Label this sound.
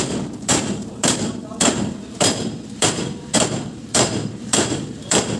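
sledgehammer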